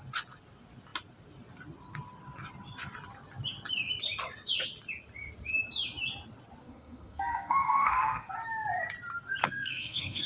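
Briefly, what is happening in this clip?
Garden ambience.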